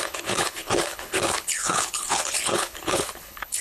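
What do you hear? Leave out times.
Shaved ice coated in matcha milk powder being bitten and chewed close to the microphone.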